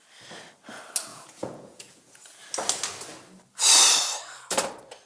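Front door of an apartment being pushed shut, ending in sharp latch clicks about four and a half seconds in, amid rustling clothes and footsteps. There is a heavy breath about three and a half seconds in, the loudest sound.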